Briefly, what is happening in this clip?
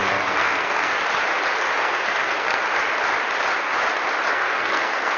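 Audience applauding.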